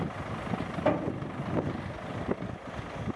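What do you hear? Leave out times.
Diesel engine of a Scania P380 8x4 tipper truck running, with a series of loud bangs from the steel tipper body and tailgate as the last of the gravel is dumped and the body comes down.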